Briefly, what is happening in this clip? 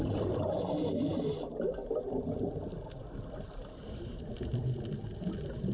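Scuba diver breathing through a regulator underwater.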